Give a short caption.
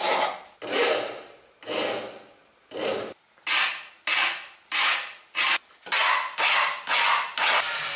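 A cloth rubs over a steel axe head.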